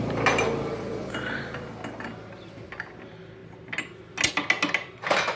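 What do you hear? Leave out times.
Metal gears and parts of a Bajaj Chetak scooter's gearbox clicking and clinking as they are fitted by hand onto the shafts. The clicks are sharp and irregular.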